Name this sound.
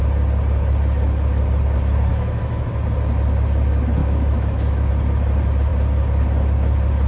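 truck engine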